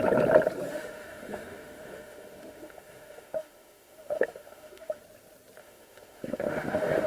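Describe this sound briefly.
Scuba diver breathing through a regulator, heard underwater.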